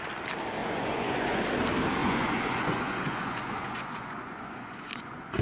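A car passing on the road: tyre and engine noise swelling up over a couple of seconds and fading away. A short low thump near the end.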